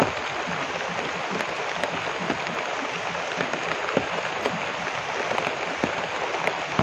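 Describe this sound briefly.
Heavy rain falling.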